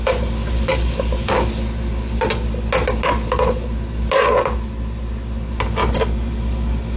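A utensil stirring diced peppers and onions in a nonstick skillet, with irregular scrapes and taps against the pan, the loudest about four and a half seconds in. Under it, a faint sizzle of the vegetables sautéing in butter.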